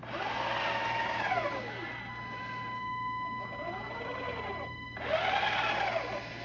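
TR2 robot arm's actuator motors whining as the arm drives between positions, twice, the pitch rising and then falling with each move. Between and after the moves a steady high-pitched buzz as the actuators hold their position.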